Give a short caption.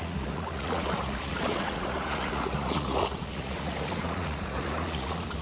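Wind blowing across the microphone, a steady low rumble, over small waves lapping at the sandy shoreline.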